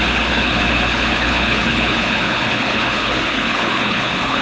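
Tool and cutter grinder running steadily, its wheel grinding a high-speed steel single-lip countersink, with a steady hiss over a motor hum. A low rumble drops away about halfway through.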